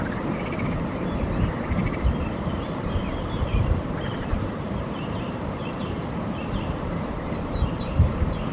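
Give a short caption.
Outdoor riverbank ambience.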